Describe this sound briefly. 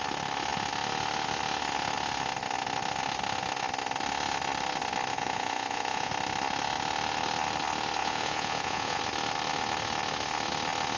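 Homemade miniature single-cylinder two-stroke engine, air-cooled with a finned cylinder and running on a gasoline-and-oil mix, running steadily at high speed with a high buzz.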